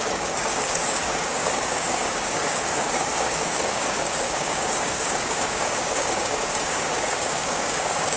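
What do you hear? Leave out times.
Rain falling steadily on trees and leafy shrubs: an even, unbroken hiss with no let-up.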